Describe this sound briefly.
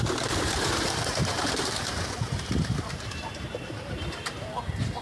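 Domestic pigeons cooing in low, repeated calls.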